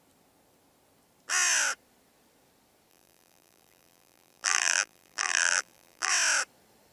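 Hooded crow cawing: four harsh caws, each falling in pitch. The first comes about one and a half seconds in, and the other three follow in quick succession from about four and a half to six and a half seconds in.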